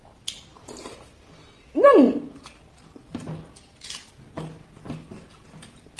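Close-up eating sounds: crunchy chewing of raw red onion and wet squelches from a hand working soaked, watery rice, heard as a string of short crackles about twice a second. About one and a half seconds in, a short vocal sound slides down in pitch and is the loudest thing.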